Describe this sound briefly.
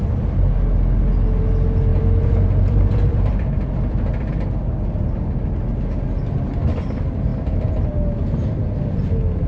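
Scania CN230UB Omnicity single-deck bus heard from inside the cabin while under way.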